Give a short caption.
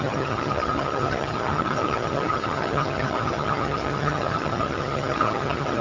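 Steady rush of a river flowing over rocks and small rapids.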